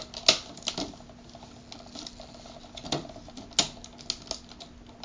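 Scattered sharp clicks and rattles of a stiff clear plastic package and the toy inside being handled while scissors work at a zip tie holding the toy in, over a low steady hum.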